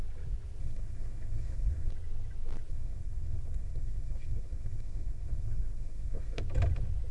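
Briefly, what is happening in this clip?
Low, uneven rumble of a small trolling fishing boat, muffled as through a GoPro's waterproof housing, with a few knocks.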